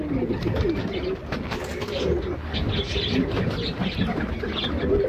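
Domestic pigeons cooing, several overlapping at once, with scattered higher chirps over them.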